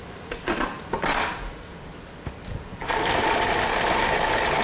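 A couple of sharp knocks about a second in, then a countertop food processor motor switches on about three seconds in and runs steadily with a constant whine, chopping a roasted red pepper, caper and garlic mixture.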